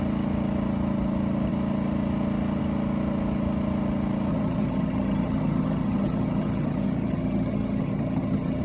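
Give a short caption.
Small portable inverter generator's engine running steadily with an even drone, under load from an electric mite-treatment vaporizer.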